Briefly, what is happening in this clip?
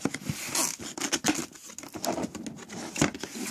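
Cardboard box being opened by hand: tape peeled from a flap.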